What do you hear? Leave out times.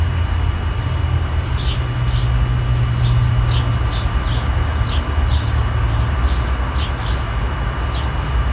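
Birds chirping: short, high calls repeating irregularly, over a steady low rumble.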